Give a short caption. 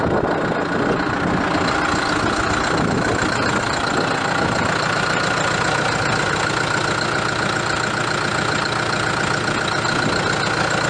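New Holland TS110 tractor's four-cylinder turbo diesel engine running steadily at idle.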